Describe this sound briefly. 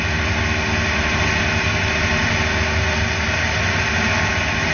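Small propeller aircraft's engine and propeller droning steadily in level cruise, an even hum with no change in pitch, mixed with airflow noise.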